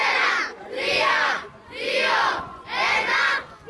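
A crowd of children shouting a countdown in unison in Greek, four drawn-out shouted numbers about a second apart.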